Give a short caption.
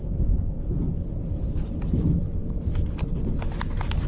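Limited Express Kamui train running, heard from inside the carriage: a steady low rumble with scattered clicks and knocks.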